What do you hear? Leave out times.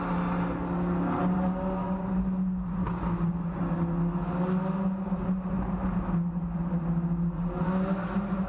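Lamborghini Gallardo's V10 engine and exhaust heard from inside the cabin, running at a steady cruising note with small rises and dips in pitch.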